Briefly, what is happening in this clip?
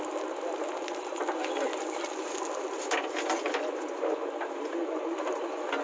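JCB 3DX backhoe loader working, its engine and hydraulics running with a steady mechanical clatter while the bucket digs and dumps soil, with scattered clicks and knocks. The sound is thin, with no low rumble.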